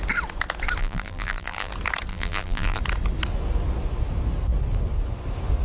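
Birds chirping and calling in a quick run of short, sharp notes for the first three and a half seconds, over a steady low outdoor rumble.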